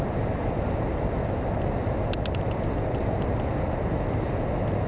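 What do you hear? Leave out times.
Steady rush of wind and road noise from a motorcycle cruising at highway speed, with the engine's low drone underneath.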